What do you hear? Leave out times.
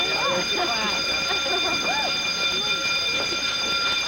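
School fire alarm sounding without a break, a steady high-pitched tone, over the chatter of many children's voices.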